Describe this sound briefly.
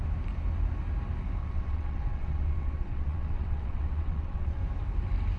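Low, steady rumble of a 9,200 TEU container ship and its escorting tug passing close by at harbour speed, with faint steady machinery hum tones over it.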